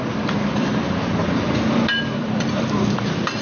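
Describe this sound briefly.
Banana pancakes frying on a flat metal griddle, with a metal spatula clicking and scraping against the pan at scattered moments, over a steady background din.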